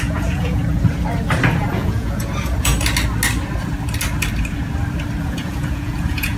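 Store room tone: a steady low hum with scattered light clicks and taps from handling.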